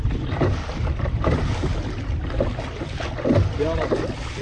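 Wind buffeting the microphone in a low rumble, with waves slapping and splashing against a kayak on rough sea in several sudden hits.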